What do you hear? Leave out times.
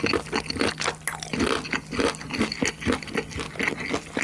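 Close-miked biting and chewing of a rosé-sauce-and-jelly-coated fried chicken drumstick.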